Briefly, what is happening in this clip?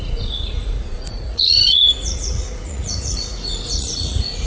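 Birds chirping faintly in the background: runs of short, high repeated notes.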